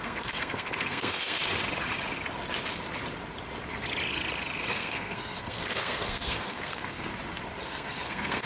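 Elephant's trunk rustling through the leafy branches of a bush as it feeds, in three short bursts, the loudest about a second in. Small birds chirp with quick, repeated high notes throughout.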